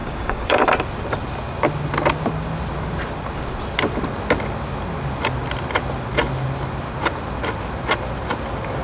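Scattered light clicks and taps of hard plastic and metal parts being handled while fitting the dump latch on a poly dump cart, with a louder short rattle about half a second in.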